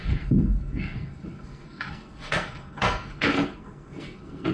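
Half a dozen irregular knocks and clunks from tools and parts being handled and set down around a boat's engine bay.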